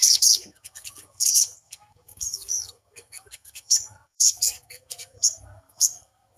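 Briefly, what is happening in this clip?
Male olive-backed sunbird singing.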